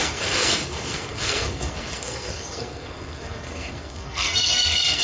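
Soft rustling of paper wrapping as a succulent seedling is unwrapped by hand. Near the end a bird chirps briefly in a high, rapid run.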